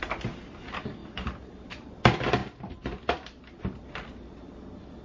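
Plastic blender jar and lid being handled and pressed into place: a series of clicks and knocks, the loudest about two seconds in. The motor does not run.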